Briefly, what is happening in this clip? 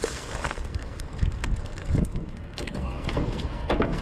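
Wind buffeting the microphone over water sloshing and lapping.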